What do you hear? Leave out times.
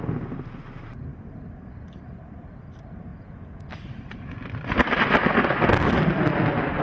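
Recorded thunder: several peals.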